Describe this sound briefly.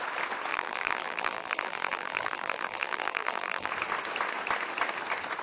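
Theatre audience applauding steadily, dense clapping from many hands, as a guest is welcomed onto the stage.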